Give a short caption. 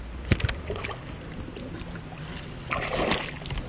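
A hooked fish being reeled in to the side of a small boat: scattered knocks and rustles from the spinning reel and rod handling.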